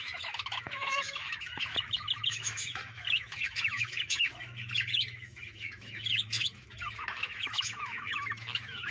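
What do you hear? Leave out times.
Budgerigars chattering: a constant stream of warbles, chirps and sharp squawks with no pause.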